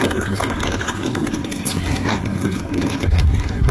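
Child's bicycle with training wheels rolling over asphalt, its wheels and frame giving a light rattling with scattered faint ticks. Low rumbling comes in near the end.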